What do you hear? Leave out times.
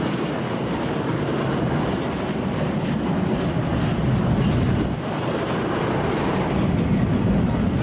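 A Class 66 diesel-electric freight locomotive.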